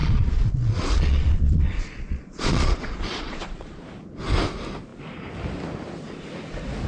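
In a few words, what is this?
shotgun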